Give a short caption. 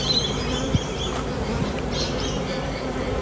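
Honeybees buzzing around an opened hive as a frame is lifted out.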